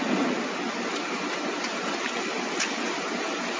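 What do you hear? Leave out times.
Veneer glue spreader's rollers and the surrounding plywood mill machinery running with a steady mechanical noise.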